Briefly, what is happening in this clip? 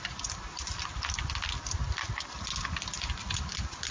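Several hedgehogs crunching dry food pellets from a dish: a rapid, irregular run of small crisp clicks and crunches, with occasional low rumbles.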